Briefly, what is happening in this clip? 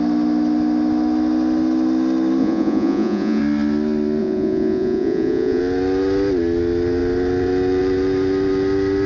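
Aprilia sportbike engine at full throttle, seen from the rider's seat: its pitch climbs through the gears with short drops at each upshift up to about 144 mph.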